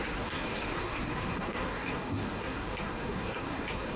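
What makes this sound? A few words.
ticking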